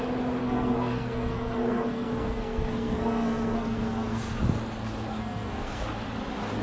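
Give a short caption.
Steady engine drone whose pitch sinks slowly, over wind and rushing water.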